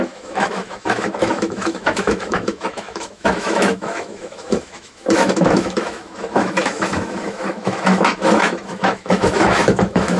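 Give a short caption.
Hands working the twin-motor drive unit out of an old model boat's hull: irregular clicks, knocks and rattles of small parts being handled.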